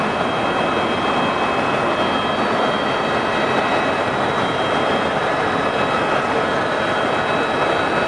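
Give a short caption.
Steady in-flight cabin noise of a Eurocopter EC130 turbine tour helicopter in cruise: a constant rush of rotor and engine noise with a few steady high-pitched whines on top, heard from inside the cabin.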